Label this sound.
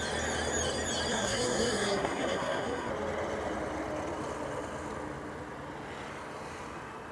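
vehicle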